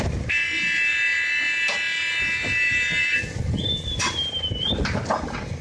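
A machine horn sounds a steady buzzing tone for about three seconds, followed about four seconds in by a shorter single high tone that dips and then rises. Under both runs the low rumble of the excavator's diesel engine.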